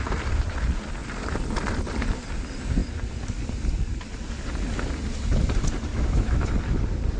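Wind buffeting the microphone as a Fezzari La Sal Peak mountain bike rides downhill, with the rumble of its tyres on a dirt and gravel trail and scattered clicks and rattles from the bike.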